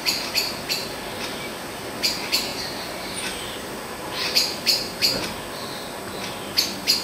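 Spotted flycatcher giving short, sharp, high calls in quick runs of two to five, about three a second, with pauses between the runs.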